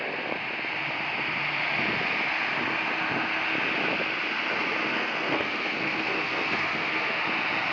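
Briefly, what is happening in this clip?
Jet airliner engines running, a steady rushing noise with a faint steady hum underneath.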